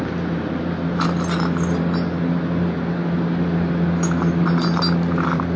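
Small metal clinks and rustling as rings are picked through and handled, in two short clusters, over a steady low hum.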